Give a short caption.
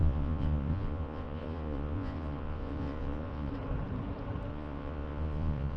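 Steady low rumble with a faint hum.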